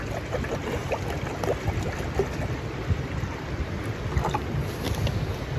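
Water poured from a plastic bottle into a steel frying pan, making small scattered splashes and glugs, over a low steady rumble. A sharp click near the end.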